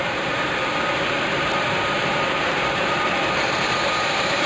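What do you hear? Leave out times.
ÖBB Taurus electric locomotive and its passenger coaches running past on the platform track.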